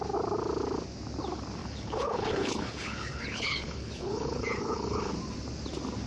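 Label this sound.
cat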